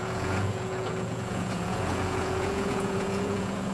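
Ashok Leyland truck's diesel engine running steadily.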